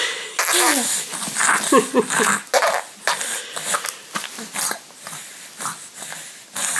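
A nearly four-month-old baby makes a few short gliding coos, then blows wet raspberries, the lips sputtering in many short bursts. A stuffed-up nose adds snuffly breathing.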